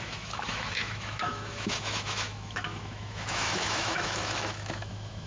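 Hot oil sizzling in a wok as banana slices deep-fry, with scattered light clicks and knocks; the sizzle swells louder about three and a half seconds in.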